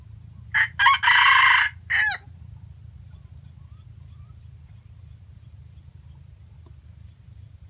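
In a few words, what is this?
rooster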